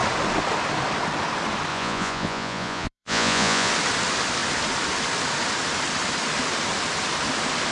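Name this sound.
stream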